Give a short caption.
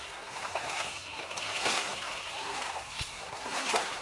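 A person wading through a shallow river, legs sloshing and splashing with each step, the splashes getting louder as the wader comes closer.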